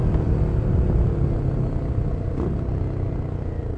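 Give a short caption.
A Ducati Scrambler Nightshift's 803 cc air-cooled L-twin running through a Zard Zuma slip-on exhaust.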